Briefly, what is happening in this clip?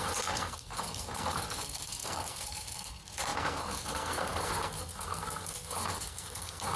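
Small remote-controlled battlebot driving: its two N20 gear motors whirring as its 3D-printed wheels run over plastic arena tiles, with a few sharp knocks.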